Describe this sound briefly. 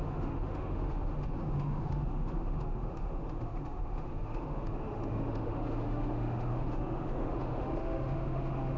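Car engine and tyre noise heard from inside the cabin at speed.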